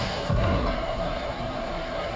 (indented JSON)
{
  "title": "New Taipei City Hall, Taiwan - Wood Construction",
  "date": "2015-09-19 19:13:00",
  "description": "Exhibition site construction",
  "latitude": "25.01",
  "longitude": "121.47",
  "altitude": "22",
  "timezone": "Asia/Taipei"
}